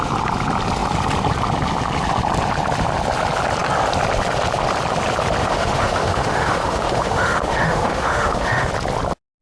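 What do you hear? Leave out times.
Chicken gravy simmering in a pot over a wood fire: steady bubbling with the crackle of burning firewood. A few short animal calls sound now and then in the background.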